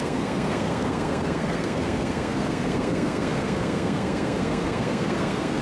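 Blizzard wind blowing in a steady, even rush, with no distinct gusts.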